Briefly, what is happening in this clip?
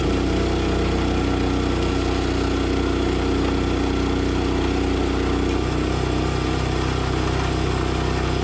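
NorthStar 37-ton log splitter's gasoline engine running steadily.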